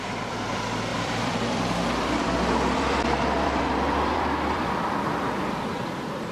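Mercedes-Benz SLK200 Kompressor (R170), with its supercharged 2-litre four-cylinder engine, driving past: engine and tyre noise grow louder to a peak about two and a half to three and a half seconds in, then fade as the car moves away.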